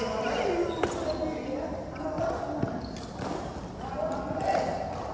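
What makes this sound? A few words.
badminton rally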